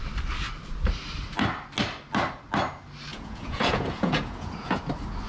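Claw hammer striking a pressure-treated timber frame: four sharp blows in quick succession about one and a half seconds in, then a few lighter wooden knocks. The blows are knocking loose an upright that was fitted the wrong way round.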